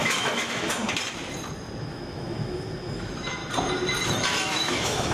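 Cold-forging heading machine running on the factory floor: a steady, dense metallic clatter with a faint high whine.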